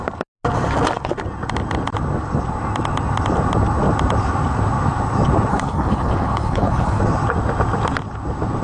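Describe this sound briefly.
Wind buffeting the microphone aboard a small sailboat under way: a steady low rumble full of sharp pops.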